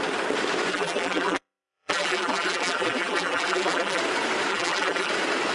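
Cucumber sorting and packing-line machinery running with a steady mechanical noise. The sound cuts out completely for about half a second around one and a half seconds in, then the same steady noise resumes.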